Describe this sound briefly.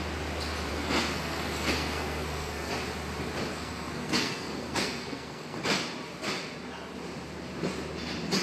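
Sri Lankan diesel intercity express train moving past along the platform: a steady low rumble and engine hum.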